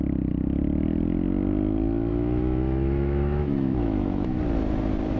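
Honda Grom's 125 cc single-cylinder engine pulling away from a stop, its pitch climbing steadily through a gear for about four seconds, then dropping sharply at an upshift and holding steady as the bike cruises.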